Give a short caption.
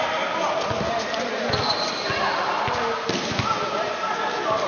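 A basketball bouncing on a hard indoor court during a pickup streetball game: many sharp thuds at an uneven pace, over a steady hum of players' voices.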